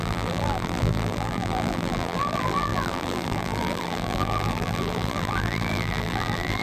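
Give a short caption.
Continuous rush of spraying and splashing water from a water-park play structure's fountains and pouring jets, with many children's voices calling out and chattering in the background throughout.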